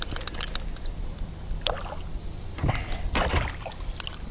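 A small largemouth bass splashing at the surface beside a kayak as it is reeled in and landed, with small clicks and knocks from the reel and handling in the first second.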